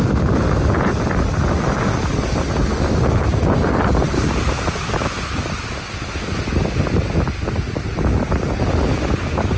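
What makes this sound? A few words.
ocean waves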